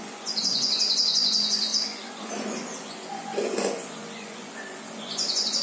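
A small songbird's trill, a quick run of repeated high notes lasting about a second and a half, played from a bird video through a TV's speakers. It comes again near the end, over a steady low hum, with a short knock a little before four seconds in.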